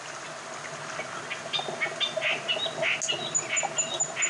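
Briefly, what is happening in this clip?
Blue-cheeked bee-eaters calling.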